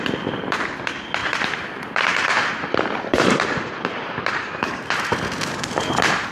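Consumer fireworks going off: a run of sharp, irregular bangs and crackles, coming thicker near the end.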